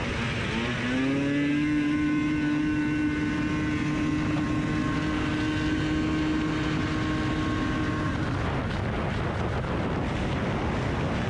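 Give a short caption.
Rupp Nitro snowmobile's two-stroke engine heard onboard at racing speed.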